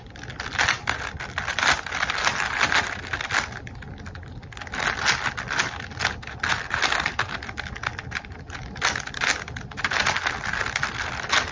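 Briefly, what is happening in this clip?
Rapid clicking and clacking of a plastic 3x3 Rubik's cube, its layers turned quickly by the fingers during a speedsolve. The clicking comes in bursts, broken by a few short pauses.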